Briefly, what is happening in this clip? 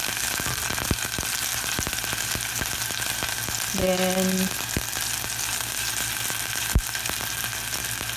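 Sliced onion sizzling and frying in a tablespoon of hot avocado oil in an enameled cast-iron pot, stirred with a wooden spatula.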